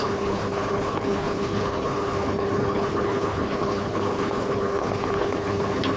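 Steady room hum with a faint hiss, and a quick run of faint ticks about four and a half seconds in.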